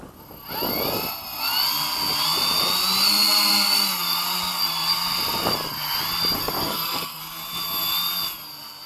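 The two propeller engines of a twin-engined Gemini V2 model UAV run up on the ground. They spin up about half a second in, hold a steady pitched hum with a high whine over it, and wind back down near the end.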